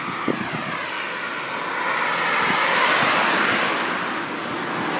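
A car overtaking from behind: its tyre and engine noise swells to a peak about three seconds in and stays up, over the steady rattle and wind of the moving bicycle.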